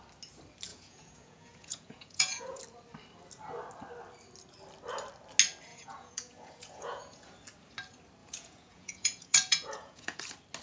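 Metal spoon and fork clinking and scraping against a ceramic plate in irregular sharp clinks. The loudest comes about five seconds in, with a quick cluster of clinks around ten seconds.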